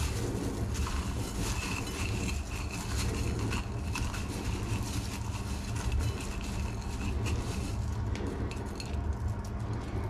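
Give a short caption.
Dry cornflakes crackling and rustling in a ceramic bowl as hands press and roll a mince-wrapped Scotch egg in them.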